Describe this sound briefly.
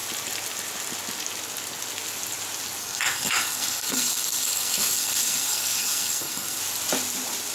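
Onion-tomato masala with freshly added dry spices sizzling in oil in a kadai while a spatula stirs and fries it, scraping and knocking against the pan.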